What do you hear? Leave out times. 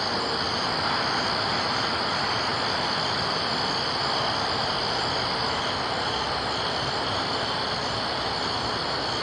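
Steady chorus of night insects over an even hiss.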